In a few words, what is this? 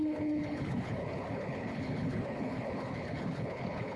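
train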